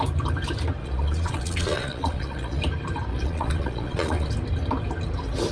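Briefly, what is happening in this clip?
Water dripping in scattered drops over a steady low hum.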